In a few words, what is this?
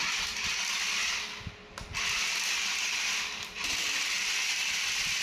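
RC car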